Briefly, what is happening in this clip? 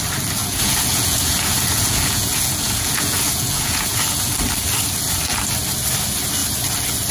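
Daikon slices frying in butter in a pan, a steady sizzle.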